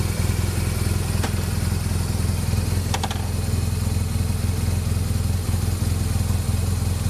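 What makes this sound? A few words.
motorcycle engine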